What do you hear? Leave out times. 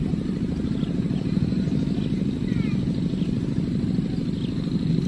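A steady, low, rapidly pulsing animal chorus, with a few faint high chirps over it.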